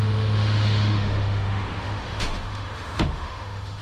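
A steady low machine hum, loudest for the first second or so and then fading back, with two sharp knocks near the middle and a little later.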